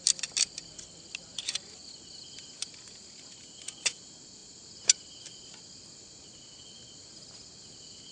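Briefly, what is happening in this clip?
Steady chorus of crickets.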